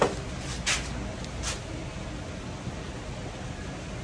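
A few short knocks and clicks of hand tools and hardware being handled on a wooden frame, three in the first two seconds, over a low steady background.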